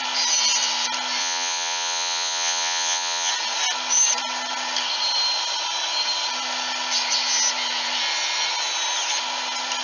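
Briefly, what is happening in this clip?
Record Power BDS250 belt and disc sander running with a steady motor hum, a wooden block pressed against its sanding disc in repeated bursts of scratchy hiss.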